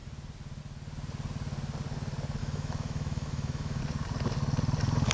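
Off-road motorcycle engine running at low revs with a rapid, even beat, growing louder as the bike comes closer over loose rocks. A short click near the end.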